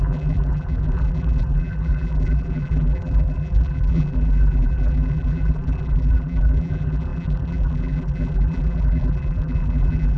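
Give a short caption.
Cars of a long intermodal freight train rolling past: a steady, heavy low rumble with a set of high, steady ringing tones running over it.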